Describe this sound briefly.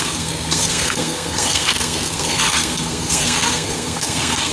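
A hand tossing and mixing shredded raw vegetables with spices in a steel bowl: faint, irregular rustling, over a faint steady low hum.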